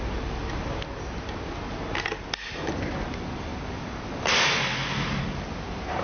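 A Moser UK Ultimate PCP air rifle, magazine version, has its action worked with a few sharp metallic clicks and is then fired once, about four and a half seconds in: a loud crack with a short hiss after it. This is a high-power shot that clocks about 1012 fps on the chronograph.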